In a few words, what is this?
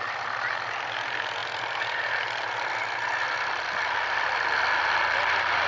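aircraft engine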